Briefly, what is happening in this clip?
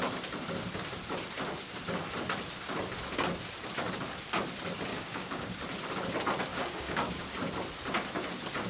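Rain falling on a corrugated metal roof: a steady patter dotted with sharper ticks of single drops. A dove cooing is heard over the rain.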